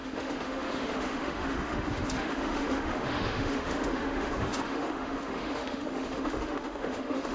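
Electric mountain bike ridden along a gravel forest track: tyres rolling and crunching over the gravel with wind buffeting the microphone, a steady hum, and occasional small clicks and rattles.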